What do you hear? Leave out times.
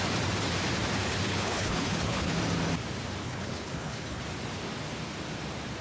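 Wind rumbling on the microphone.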